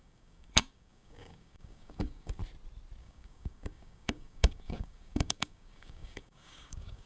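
Small, sharp metal clicks and taps, about ten at uneven spacing, as a fine pointed tool works at the lug end of an Omega De Ville's steel bracelet to fit it to the case. The tool, the bracelet links and the case knock against each other.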